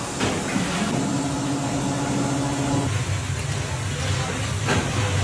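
Factory machinery at rubber ball-moulding presses running: a steady low hum with a hiss over it. A higher steady whine joins for about two seconds, about half a second in.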